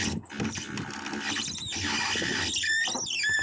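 Hand-hauled dinghy hoist squeaking as the inflatable dinghy is pulled up by its halyard. A few short, high, gliding squeaks come in the last second or so.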